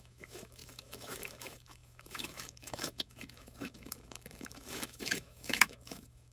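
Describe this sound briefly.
Hands squeezing and stretching slime, giving a dense run of irregular small crackles and pops.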